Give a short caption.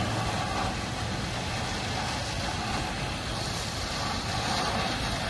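Steady rushing noise of a fire hose spraying water onto steaming, burned-out lorry wreckage, over the running of engines, with faint voices.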